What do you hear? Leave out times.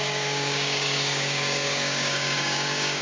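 Car engine held at high revs in a burnout, the spinning tyre smoking.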